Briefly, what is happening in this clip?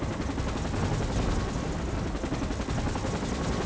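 Helicopter rotor chopping in a steady, rapid beat over a heavy low rumble.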